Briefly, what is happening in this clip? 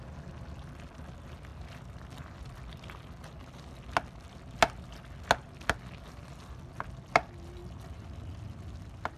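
A spatula clacking and scraping against a metal pan while stirring octopus and shredded banana heart over a low, steady sizzle.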